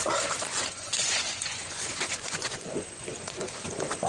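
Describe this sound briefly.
Machete blade cutting and scraping through the charred, brittle shell of a large fire-roasted egg, making a run of short, sharp clicks and crackles.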